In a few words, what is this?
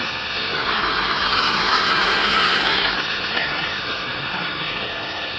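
crossing bell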